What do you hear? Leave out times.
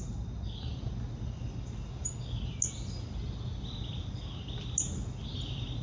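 Wild songbirds calling.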